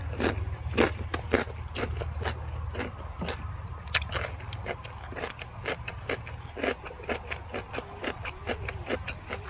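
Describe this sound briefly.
Close-up chewing and crunching of jellyfish salad and raw vegetables: many small crisp clicks throughout.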